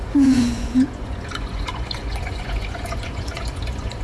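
A porcelain tea set on a tray being handled on a wooden table: a short low scrape early on, another brief one about a second in, then faint light clinks.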